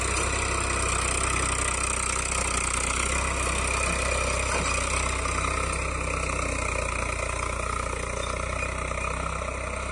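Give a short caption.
Eicher 380 tractor's diesel engine running steadily while pulling a cultivator through muddy field soil.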